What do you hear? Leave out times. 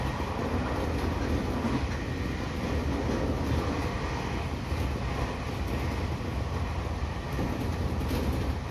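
Seibu 2000 series electric train running at speed, heard from inside its driver's cab: a steady rumble of wheels on rail and running gear.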